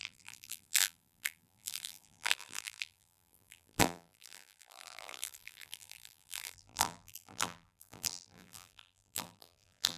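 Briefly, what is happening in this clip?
Slime with water beads being squeezed and stretched by hand: a string of sharp pops and clicks with crackling in between.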